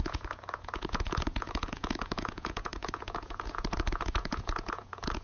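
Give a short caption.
Fast fingertip tapping on a small black plastic device. Several tapping tracks are layered over each other into a dense, continuous clatter with no pauses.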